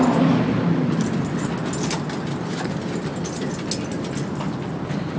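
Metal collar and leash hardware on dogs jingling in scattered light clinks as the dogs move about.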